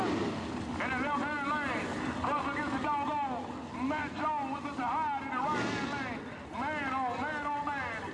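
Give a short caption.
A drag car's engine running at high revs while its rear tyres spin in a smoky burnout.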